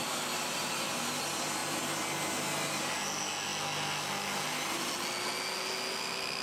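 Table saw running steadily with its blade cutting along a wooden board, one of several light passes taken to ease the load on the saw.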